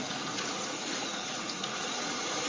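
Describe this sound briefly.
Off-road vehicle engine running, with a steady rushing noise over it and faint rising and falling engine pitch.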